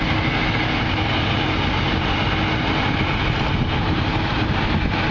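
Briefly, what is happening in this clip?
Engine of the historic harbor tug Vermont running steadily as it passes, a continuous low drone with a steady hum, mixed with wind and water noise.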